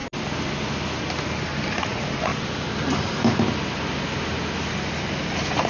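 Steady ventilation hum, with a few short, light clicks and knocks from about two seconds in, the sharpest about three and a half seconds in.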